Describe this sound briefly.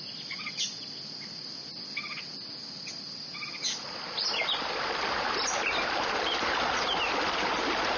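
Outdoor nature ambience: a steady high insect trill with many short bird chirps scattered throughout.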